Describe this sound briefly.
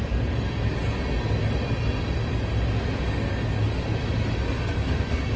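Freight train of covered hopper cars rolling past at close range: a steady rumble of steel wheels on the rails.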